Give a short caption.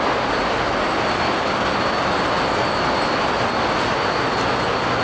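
Steady background hum and rush of a large indoor hall, like air-handling noise.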